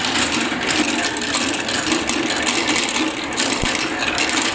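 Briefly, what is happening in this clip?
Small plastic balls rolling and clattering through plastic marble run tracks.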